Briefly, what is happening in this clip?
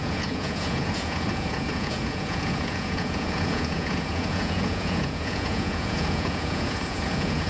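Panasonic countertop blender motor running steadily, grinding a spice paste with a little water and oil.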